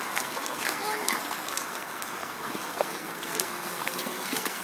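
Small waves lapping and splashing on a lake, many little splashes over a steady wash, with faint voices now and then.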